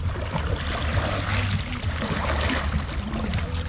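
Kayak paddle strokes dipping and splashing as the kayak moves off into the river, with water swirling around the hull over a low steady rumble.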